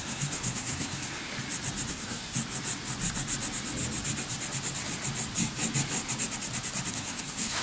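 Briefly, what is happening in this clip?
Colored pencil scratching on drawing paper in quick, repeated short strokes as hair is shaded in, faint.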